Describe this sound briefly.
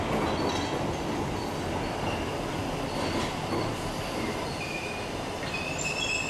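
London Underground train running into the platform with a loud, steady rumble of wheels on rail.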